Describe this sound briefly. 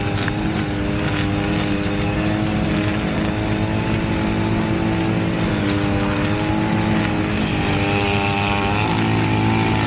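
A small engine running steadily, its pitch wavering up and down and its sound slowly growing louder.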